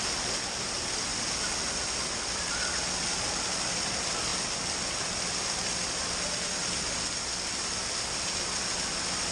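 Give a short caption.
Steady rush of falling and splashing water from an indoor water park's water features, even and unbroken.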